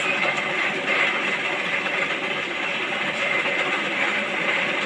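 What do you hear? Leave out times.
A large steel disc spinning on a pillar drill converted into a lathe, with a hand-held cutting bar scraping its face: a steady metallic scraping and ringing screech over the drill's motor.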